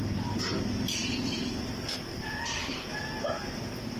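Steady low hum of a mobile crane's diesel engine running, with a few short hisses and indistinct workers' voices in the background.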